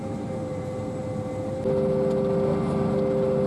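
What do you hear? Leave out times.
Ploeger self-propelled pea viner running while harvesting: a steady machine drone with a constant high whine.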